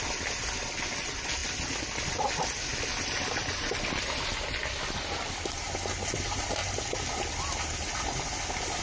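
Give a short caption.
Hands squishing a wet spice marinade in a steel plate and rubbing it over raw quail, with scattered light clicks and taps, over a steady background rush.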